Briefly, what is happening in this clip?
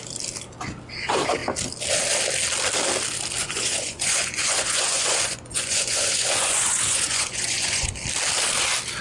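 Handling of cardboard and foam packaging with light scrapes and knocks.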